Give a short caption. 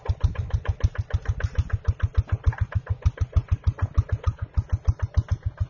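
Single-cylinder diesel engine of a two-wheel hand tractor running under load while it pulls a plough through dry soil.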